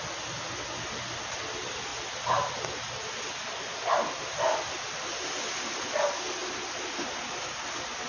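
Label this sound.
dog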